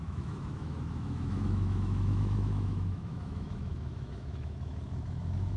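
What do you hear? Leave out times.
Wind buffeting the phone's microphone in an uneven low rumble that swells and eases.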